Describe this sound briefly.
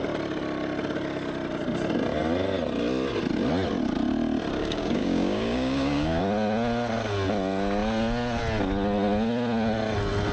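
Dirt bike engine revving up and down over and over as the rider accelerates and rolls off around a dirt track, heard close up from on the bike.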